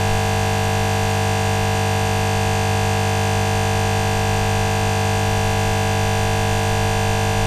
Kaunas, Lithuania, near Kaunas castle - Electrical box
Very close proximity recording of an electrical power grid box. Sharp humming sounds are shifting a little bit in irregular intervals; some background noise from a nearby construction site, people walking by can be heard as well. Recorded with ZOOM H5.